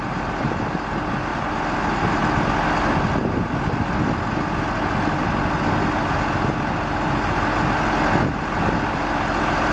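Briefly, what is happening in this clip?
Sterling L7500 truck's Cummins 5.9 L inline-six diesel idling steadily.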